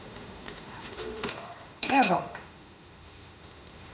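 A small ruler clicking and clattering against paper and the tabletop as it is handled and set aside, with the loudest clatter about two seconds in.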